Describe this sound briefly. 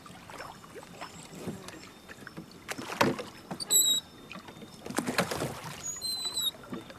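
Wooden rowboat being boarded and rowed: irregular wooden knocks as the boy moves about the hull and works the long oars, with water lapping at the boat. Short high bird chirps come a few times.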